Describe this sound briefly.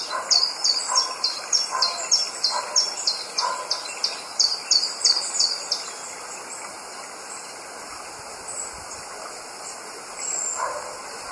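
Birdsong: rapid runs of short, high chirps in three bouts, with quieter stretches between them.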